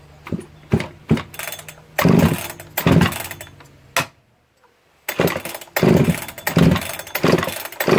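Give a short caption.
Old Husqvarna two-stroke chainsaw being pull-started on the recoil starter: a run of quick cord pulls, each a short rasp of the engine turning over.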